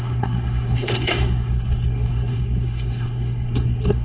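A single sharp clink of kitchenware being handled, a little over a second in, with a few faint ticks, over a steady low hum.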